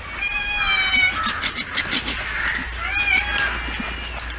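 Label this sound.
cat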